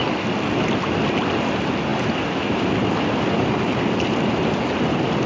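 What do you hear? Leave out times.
Strong wind buffeting the microphone, a steady rushing noise that stays even throughout.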